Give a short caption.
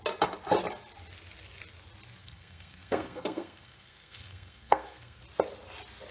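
Fried rice being stirred and tossed with a spatula in a hot pan.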